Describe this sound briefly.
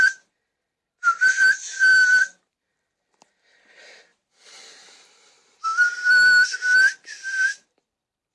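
Loud whistling close by.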